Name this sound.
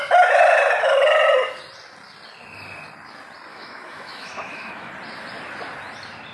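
rooster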